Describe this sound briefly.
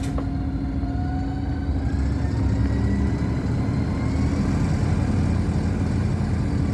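Inside a moving city bus: a steady low rumble of drive and road noise, with a whine whose pitch slowly rises and falls as the bus changes speed.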